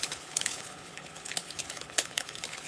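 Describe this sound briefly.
Clear plastic zip bags holding artist trading cards crinkling and rustling as they are handled, with scattered small crackles and clicks.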